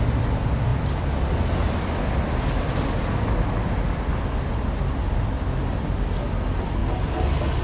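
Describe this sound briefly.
Busy city street traffic: cars, vans, trucks and buses running and passing, with brief high-pitched squeals.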